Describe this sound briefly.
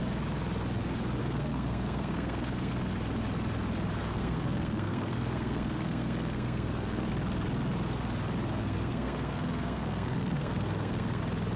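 MV-22 Osprey tiltrotor running on deck with both proprotors turning: a loud, steady thrum of rotor blades over engine noise.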